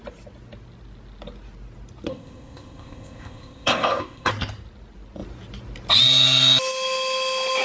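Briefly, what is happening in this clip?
Clicks of a drill chuck key.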